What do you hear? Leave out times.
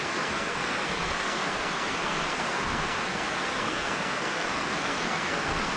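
Steady rushing of Taughannock Creek running shallow over flat shale ledges.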